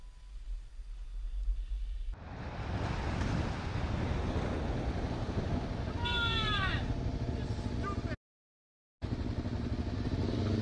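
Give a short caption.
Motorcycle engine heard from the rider's own camera while riding, with road and wind noise.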